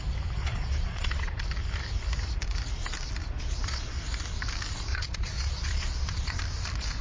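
Aerosol spray paint can hissing in a run of strokes as a graffiti tag is sprayed, the hiss cutting off briefly between strokes. A low steady rumble sits underneath.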